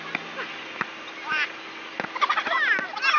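A volleyball slapped by players' hands and forearms several times during a rally, each hit a sharp short smack. Players' laughter and excited calls build up in the second half.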